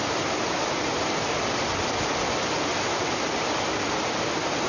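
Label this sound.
rain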